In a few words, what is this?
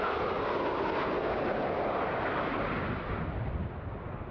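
jet aircraft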